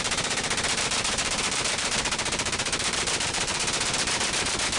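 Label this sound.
machine gun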